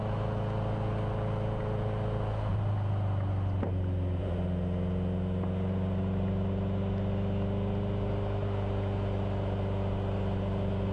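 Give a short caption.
Honda CBR650F inline-four engine running at road speed over wind and road noise, its pitch stepping down and back up several times. A faint steady high ringing sits over it, which the rider takes for a magnetic-field noise picked up when passing underground cables or high-voltage lines.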